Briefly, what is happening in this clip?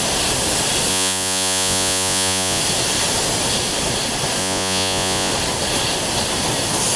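Steam-hauled heritage passenger train running along the line, heard from aboard: a steady rolling and rumbling noise.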